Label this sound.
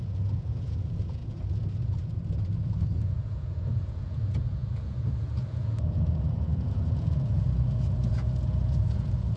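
car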